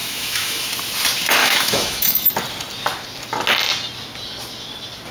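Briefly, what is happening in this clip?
Household cleaning in a kitchen: scattered, irregular clinks and knocks of kitchenware being handled.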